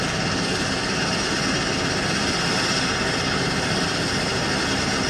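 ATR 72 turboprop engine running steadily on the ground, a constant rush of noise with a faint steady high whine. It is the single engine kept running while it is set to hotel mode, the propeller held by its brake so the engine supplies the aircraft's power and air without an APU.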